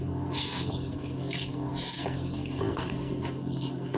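A person slurping instant noodles off chopsticks: two long slurps, about half a second and two seconds in, with shorter slurps between and near the end.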